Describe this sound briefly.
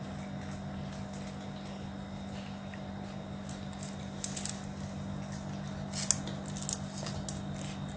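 Cats crunching dry kibble from stainless steel bowls: many small, irregular crunches, with a few sharper clicks. A steady low hum runs underneath.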